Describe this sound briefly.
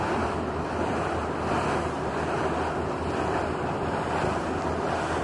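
Wind buffeting the microphone over the rush of water along a moving ferry's hull, steady throughout, with a low drone from the boat's engine underneath.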